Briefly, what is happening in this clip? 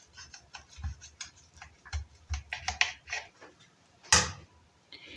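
Knife cutting through a stack of cooked vegetable parathas on a plate: a run of small, faint scratches and clicks.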